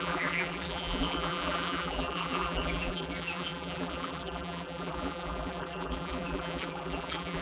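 Outdoor ambience: a steady background hiss with small birds chirping, including one held trill, and two sharp clicks about half a second apart near the end.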